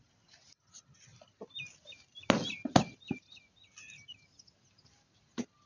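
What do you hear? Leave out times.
Sparse footsteps, knocks and shuffling on pavement.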